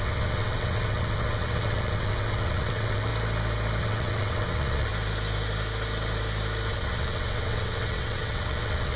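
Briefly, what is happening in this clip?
John Deere tractor's diesel engine running steadily near idle.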